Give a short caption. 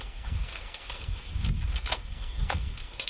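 Thin split bamboo strips clicking and rustling as they are threaded and pulled through the spokes of a woven bamboo hat, in many sharp irregular ticks.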